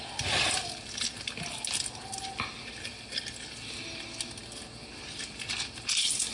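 A halved lemon squeezed by hand, giving soft wet squishes as the juice is pressed out, with a few small knocks and one louder squelch near the end.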